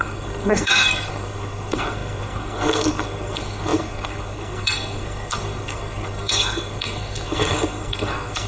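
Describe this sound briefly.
Metal spoon and fork clinking and scraping against a ceramic plate in short, irregular strikes while a person eats soup with noodles. Soft mouth sounds of eating come in between.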